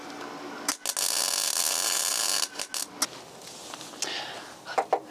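Wire-feed MIG welder laying a short weld on the steel sill patch: a steady burst of arc crackle starting about a second in and lasting about a second and a half. A few sharp clicks follow.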